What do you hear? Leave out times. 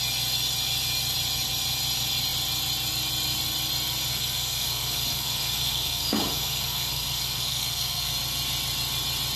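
California Air Tools 8-gallon oil-free air compressor running steadily, its motor and pump filling the tank with a steady hum and hiss as the pressure builds.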